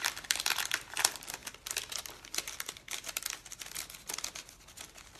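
Packaging and sheets of rainbow window-decal stickers crinkling and rustling as they are handled and pulled out, in a dense run of crackles that thins out near the end.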